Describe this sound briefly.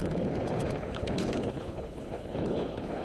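Wind rushing over the microphone of a camera on a moving bicycle, with a low road rumble.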